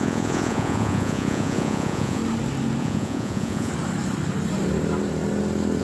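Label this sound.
vehicle engine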